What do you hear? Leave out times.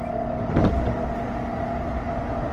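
E233-0 series electric train running, its Mitsubishi IGBT-VVVF inverter and traction motors whining steadily over wheel and track rumble.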